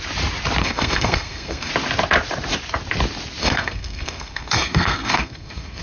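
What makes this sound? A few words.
plastic packaging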